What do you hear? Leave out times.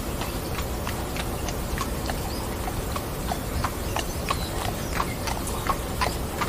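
Horse hooves clip-clopping at a steady walking pace, a run of short even knocks, over a steady low rumble of a carriage ride in the rain.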